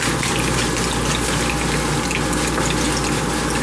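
Tarot cards being handled: a few faint soft clicks as a card is drawn from the deck and laid onto the spread, over a steady low room hum.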